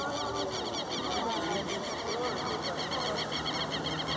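Insects chirping in a fast, even, high-pitched pulse train of about eight chirps a second, with bird calls gliding up and down beneath it.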